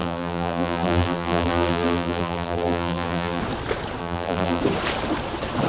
Muelle, Veracruz - Waves crashing on the rocks in Veracruz
Waves crashing on some concrete rocks at the entrance of the port of Veracruz (Mexico). Microphones very close from the water.